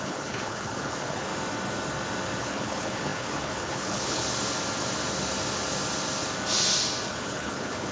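Two short hisses of air escaping from a car tyre's valve while the inflator hose's screw-on connector is threaded onto it: one about three and a half seconds in and a shorter, louder one about six and a half seconds in. Under them runs a steady low hum.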